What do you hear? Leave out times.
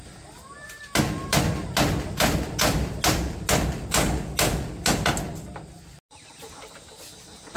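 Hammer driving nails into wooden boards, in two long runs of quick, even strokes.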